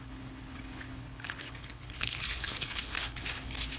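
Thin plastic sheets of nail-art transfer foil crinkling as they are handled, starting about two seconds in after a quiet start.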